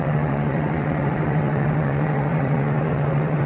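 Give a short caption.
A fishing boat's engine running steadily with a constant low hum.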